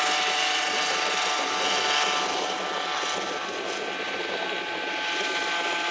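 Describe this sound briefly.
Several 50 cc two-stroke Easykart kart engines buzzing together as a pack laps the circuit, their pitches slowly rising and falling as the karts accelerate and brake through the corners.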